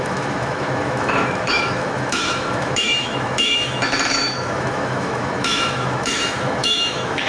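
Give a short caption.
Blacksmith's hammer blows on red-hot steel at the anvil.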